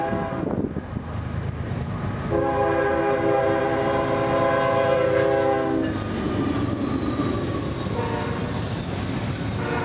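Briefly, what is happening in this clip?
Norfolk Southern freight locomotive's air horn sounding three long blasts, several notes at once, as the train approaches.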